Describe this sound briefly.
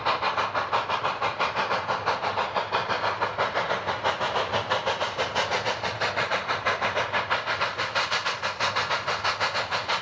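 Narrow-gauge steam locomotive working hard as it approaches, its exhaust beating in a rapid, even rhythm.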